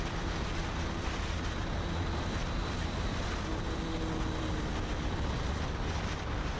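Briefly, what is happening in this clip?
Motorcycle fitted with an aftermarket exhaust, running steadily at cruising speed, heard from the rider's camera under heavy wind and road noise.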